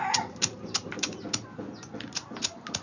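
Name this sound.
mortar and pestle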